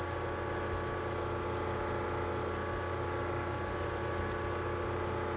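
Steady electrical hum with many even tones and a faint hiss from the computer recording setup, with a few faint clicks.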